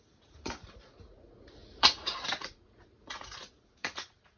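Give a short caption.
A fingerboard scraping over small ramps and a ledge: a series of short, irregularly spaced scrapes as its trucks grind and its wheels roll.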